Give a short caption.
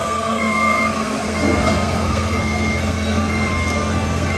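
John Deere 350D LC excavator's six-cylinder diesel engine running steadily.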